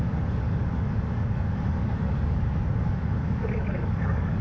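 Steady low rumble of airflow and engine noise inside an Airbus A320 cockpit in flight.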